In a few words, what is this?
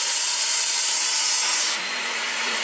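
table saw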